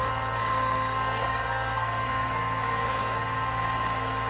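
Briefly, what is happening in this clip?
Delivery truck's engine running steadily to drive its lorry-mounted hydraulic crane, with a steady whine.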